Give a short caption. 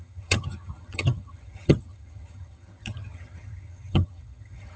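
Sharp clicks, about six, at irregular intervals over a faint low hum.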